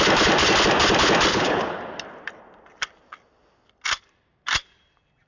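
Riley Defense Krink, an AKS-74U-pattern rifle in 7.62x39, firing a fast string of shots for about a second and a half, the sound dying away over the following second. A few separate sharp knocks follow, the two loudest about a second before the end.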